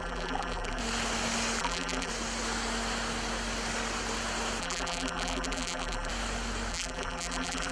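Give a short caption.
A moving boat.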